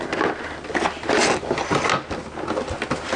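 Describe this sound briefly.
A cardboard box being handled and opened: irregular scraping, rubbing and sharp clicks of cardboard flaps and packaging, continuing throughout.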